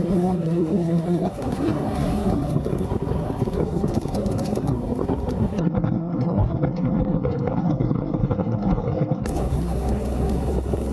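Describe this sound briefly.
Off-road vehicle engines running steadily, in several short clips that cut abruptly from one to the next.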